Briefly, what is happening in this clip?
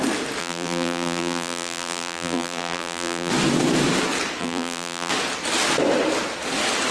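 Plastic packaging crinkling and a cardboard carton rustling and bumping in irregular bursts as a bagged pressure washer is handled and pulled out of its box.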